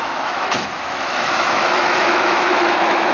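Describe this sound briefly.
A car engine running.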